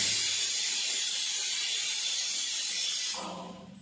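Loud, steady hiss of steam from cooking on the stove. It starts abruptly and dies away about a second before the end.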